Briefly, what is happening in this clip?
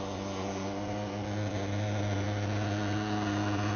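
Portable pulse-jet thermal fogging machine running steadily as it blows fog: a low, even buzzing drone with a stack of overtones.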